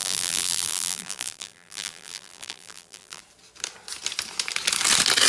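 A brown paper mailer envelope being torn open and its contents pulled out, a rustling and tearing of paper in two bouts with a quieter lull between.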